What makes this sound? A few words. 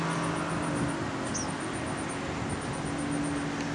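machinery hum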